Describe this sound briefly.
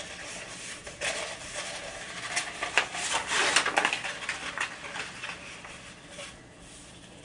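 A paper map and its small cardboard box being handled.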